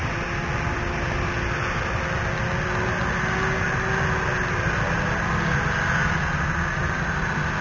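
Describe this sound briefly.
Several snowmobile engines running, heard from a distance as the sleds ride by.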